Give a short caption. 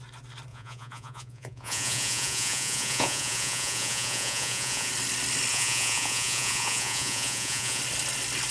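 Teeth being brushed at a bathroom sink.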